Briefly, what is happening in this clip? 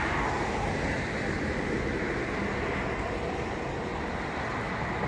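Road traffic running steadily.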